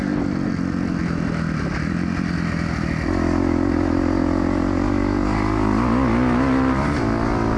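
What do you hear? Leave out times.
Dirt bike engine racing around a motocross track, its pitch climbing and dropping again and again as the rider opens the throttle, shifts and rolls off.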